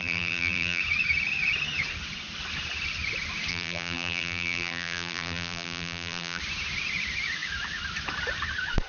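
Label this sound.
fishing reel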